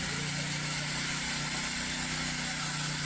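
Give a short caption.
Small engine of a walk-behind rotary tiller running steadily while it tills soil.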